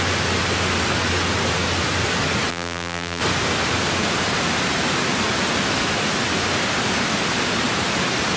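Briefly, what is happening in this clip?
Small woodland creek running, a steady, even rush of flowing water.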